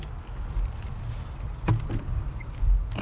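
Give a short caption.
Riding noise picked up by a bicycle-mounted action camera.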